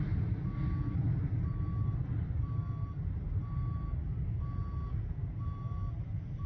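Boeing 737-900ER's CFM56-7B jet engines rumbling at climb power, fading slowly as the airliner climbs away. Over it a vehicle's reversing alarm beeps about once a second at one steady pitch.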